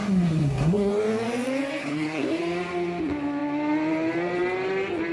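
Racing motorcycle engine coming down in revs as it slows, lowest about half a second in, then accelerating hard away through the gears, with upshifts about three and five seconds in.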